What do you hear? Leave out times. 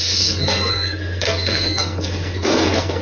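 Automatic multi-station turntable screw-locking machine at work: a steady low hum under clicks and knocks as parts are set into the fixtures and the table moves.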